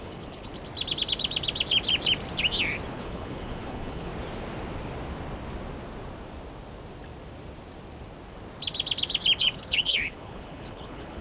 Soundscapes > Nature
A recording at RSPB Campfield Marsh.